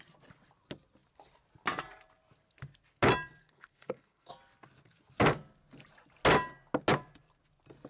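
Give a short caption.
Steel cleaver chopping through a raw pork leg and trotter on a thick wooden chopping block: a long run of sharp chops at irregular spacing, some coming in quick pairs.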